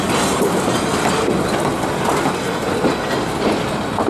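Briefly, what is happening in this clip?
Steel passenger coaches of a steam train rolling slowly past, their wheels clicking and knocking over the rail joints in a steady rumble.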